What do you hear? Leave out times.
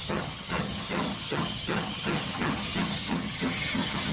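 BR Standard Class 4MT steam locomotive 76079 pulling away.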